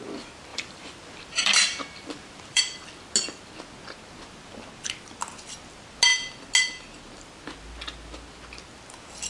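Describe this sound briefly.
Close-up chewing of a crunchy iceberg-lettuce chicken wrap, with moist mouth sounds.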